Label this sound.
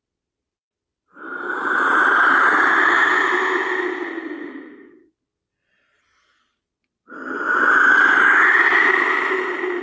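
wind whistle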